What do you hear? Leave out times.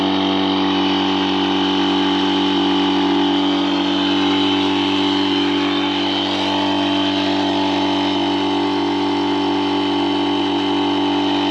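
Electric air pump humming steadily with a high whine, inflating the air beams of a Kampa inflatable awning.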